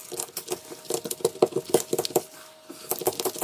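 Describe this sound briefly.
Fast, continuous scraping and crunching of a metal tool working over cracked back glass and adhesive on an iPhone 8 Plus, a rapid run of small clicks.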